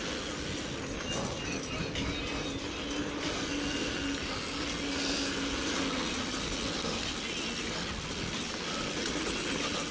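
Single-speed mountain bike riding along a dirt trail: steady tyre and rolling noise with the bike rattling and a few scattered clicks.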